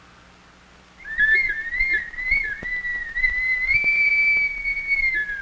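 Double-chambered pre-Columbian clay whistling bottle sounding as water inside forces air through its whistle. One wavering whistle starts about one and a half seconds in, steps up in pitch midway, and dips as it stops near the end.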